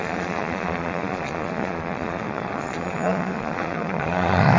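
A vehicle engine running with a low steady hum over a noisy background, getting louder near the end.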